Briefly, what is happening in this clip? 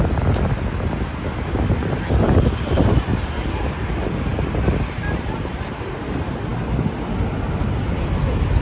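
City street traffic at a road junction: vehicles passing, with wind rumbling on the microphone.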